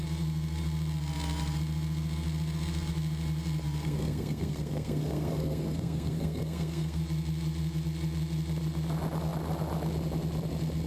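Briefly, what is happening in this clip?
Steady drone of a model airplane's motor and propeller, picked up by a camera riding on board.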